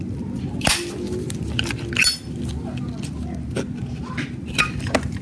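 Metal clicks and clinks from a Zippo lighter's case and insert being handled as the insert is drawn out: four sharp clicks. The loudest comes about half a second in, the second has a brief scrape just before it, and the last two come close together near the end.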